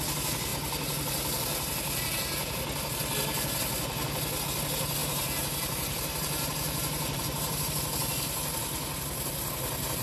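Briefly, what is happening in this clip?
Home-built band sawmill running: its motor hums steadily while the band blade saws lengthwise through a dry acacia log.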